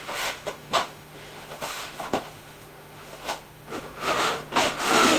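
Handling noises: a few scattered light clicks and knocks of items being moved around a tabletop, then a longer, louder rustle of packaging near the end.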